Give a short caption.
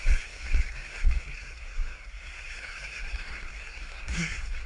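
Water splashing and sloshing right at the camera as a swimmer wades in and swims.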